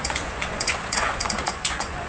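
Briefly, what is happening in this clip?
Typing on a Penble PB-5000 membrane keyboard.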